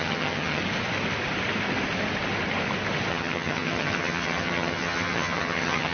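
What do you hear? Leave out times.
Ornamental fountain's water jets splashing steadily into the basin.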